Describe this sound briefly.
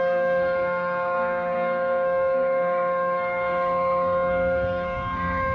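ACA P-15 rotating electromechanical outdoor warning siren sounding a steady tone for its monthly test, the tone swelling and fading as the horn turns.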